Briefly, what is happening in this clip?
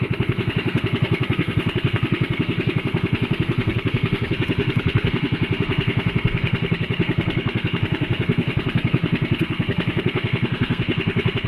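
Small engine of a motorised outrigger boat running steadily at cruising speed, with a fast, even beat that does not change.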